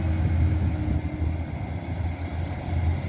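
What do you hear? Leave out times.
John Deere 9520R tractor's diesel engine running steadily while pushing silage with its front blade.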